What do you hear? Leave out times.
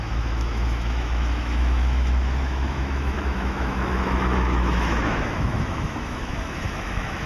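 Wind rumbling on the microphone over outdoor street traffic.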